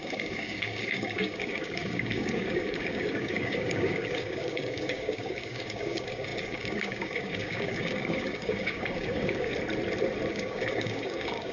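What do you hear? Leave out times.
Muffled underwater sound through a GoPro's waterproof housing.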